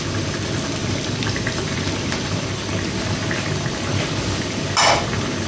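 Coconut-milk sauce simmering in a wok over a gas burner, a steady low bubbling. A single sharp knock about four and a half seconds in.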